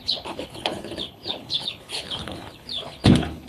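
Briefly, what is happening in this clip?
Chickens clucking in a rapid, steady string of short calls.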